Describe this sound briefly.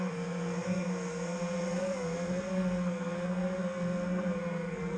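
FPV quadcopter's electric motors and propellers whining as it flies.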